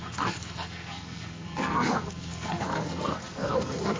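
A Boxer puppy and an English Mastiff play-fighting, with several short bursts of dog vocalising, the loudest about two seconds in.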